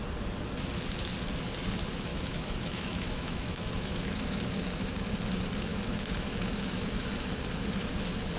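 Chicken skewers sizzling as they cook, a steady hiss with occasional faint crackles over a low, even hum.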